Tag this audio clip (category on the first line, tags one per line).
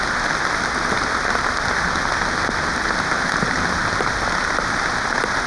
Soundscapes > Nature
soundscape
modified-soundscape
natural-soundscape
alice-holt-forest
sound-installation
Dendrophone
phenological-recording
weather-data
field-recording
raspberry-pi
nature
artistic-intervention
data-to-sound